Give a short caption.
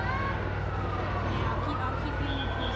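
Police siren wailing.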